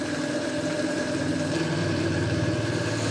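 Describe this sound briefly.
Small belt-driven wood lathe running with a steady hum. A hand chisel scrapes against the spinning wood, with the scraping growing louder in stretches.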